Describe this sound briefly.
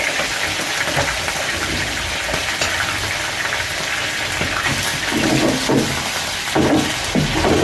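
Chicken pieces pan-frying in hot oil in a frying pan, a steady sizzle.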